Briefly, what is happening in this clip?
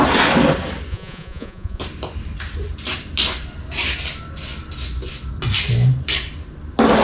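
Scraping and tapping of a small makeshift metal scraper in a plastic basin of sand-cement mortar: a run of short scrapes and clicks.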